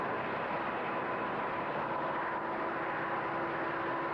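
Steady, even roar of a moving train heard from on board, with a faint constant whine running through it.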